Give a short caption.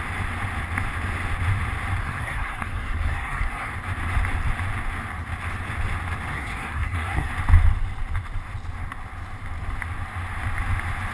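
Mountain bike ridden fast down a dirt forest trail, heard from a camera mounted on the bike: a steady hiss of tyres and rushing air, with a constant low rumble and rattle as the bike jolts over bumps.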